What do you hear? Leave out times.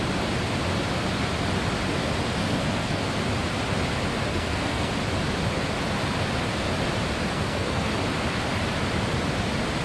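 Cumberland Falls, a wide river waterfall, pouring over its ledge: a steady, even rush of falling water that does not change.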